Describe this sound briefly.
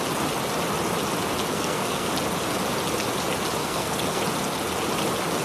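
Steady rain falling, an even hiss without let-up, with a few faint ticks of single drops.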